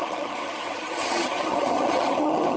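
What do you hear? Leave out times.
Thunderstorm noise.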